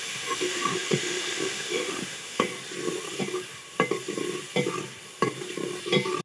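Tomatoes and green chillies sizzling as they fry in an aluminium pot. A long steel ladle stirs them and clinks against the pot's side about six times. The sound cuts off abruptly just before the end.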